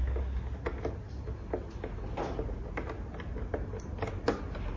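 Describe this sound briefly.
Irregular small clicks and ticks of a hand-held Torx driver working the race screen bolts on a BMW R nineT Racer's fairing, metal tool against bolt and screen, over a low hum.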